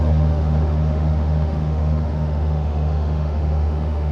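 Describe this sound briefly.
Cabin drone of a Dash 8-100 twin turboprop.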